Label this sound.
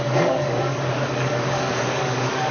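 ride vehicle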